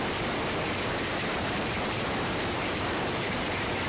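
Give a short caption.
Grumman Albatross's Wright R-1820 nine-cylinder radial engines running steadily as the amphibian taxis on the water: a loud, unbroken drone mixed with the rush of spray and wind over the hull.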